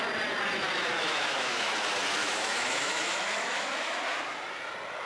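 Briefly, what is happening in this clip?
Sukhoi Su-22 fighter-bomber's single Lyulka AL-21F-3 turbojet, loud and steady as the jet flies low overhead and away.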